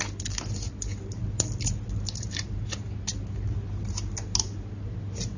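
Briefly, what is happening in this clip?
Foil lollipop wrapper being twisted and peeled off by hand.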